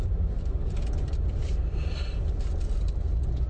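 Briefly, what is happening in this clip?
Steady low rumble of a car heard from inside the cabin, in slow traffic: engine and road noise.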